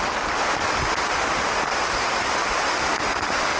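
Steady hiss of rain in the rainforest, with a few light clicks and rustles as a nylon cord is pulled through a tarp's grommet and tied off.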